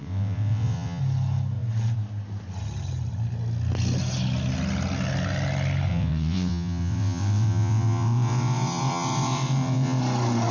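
Car engines revving hard as race cars drive past on a grass track. The engine pitch climbs and grows loudest near the end as a car accelerates by.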